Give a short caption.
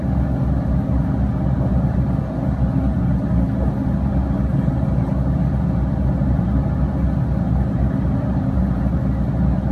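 Komatsu hydraulic excavator's diesel engine running as it digs and lifts a bucket of dirt: a steady low rumble.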